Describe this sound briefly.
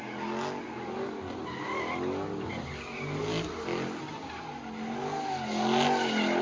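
A car doing donuts.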